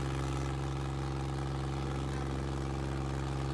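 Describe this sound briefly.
Diesel tractor engines idling steadily at one even pitch, with no revving.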